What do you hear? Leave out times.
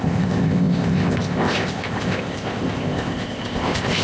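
Electric streetcar running, heard from the driver's cab.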